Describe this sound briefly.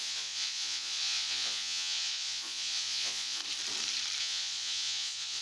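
Sliced ivy gourd and chopped onion sizzling in hot oil in a non-stick kadai, freshly added and sautéing.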